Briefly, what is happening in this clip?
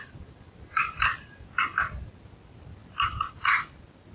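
Wooden mallet striking the handle of a wood carving chisel as it cuts into a carved wooden panel.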